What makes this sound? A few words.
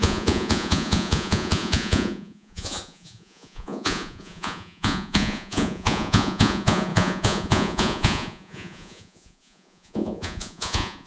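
tapping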